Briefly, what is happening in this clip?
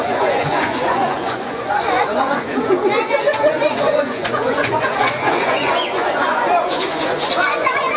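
Several voices at a football match talking and shouting over one another, too jumbled for any words to stand out.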